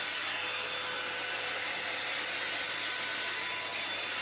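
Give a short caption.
Toni & Guy hot-air brush volumiser running steadily, blowing air with a faint steady whine under the rush. Its bristles are drawn through long hair as it runs.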